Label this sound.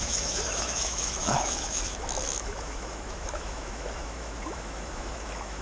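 fishing reel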